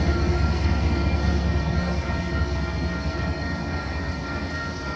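Union Pacific diesel-electric locomotives (a four-unit GE and EMD lashup) on a slow coal train rumbling past. The deep engine sound slowly fades as they pull away, with steady high-pitched tones above it.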